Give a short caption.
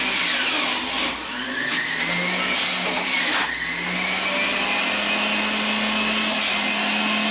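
Electric centrifugal juicer running with a steady motor whine.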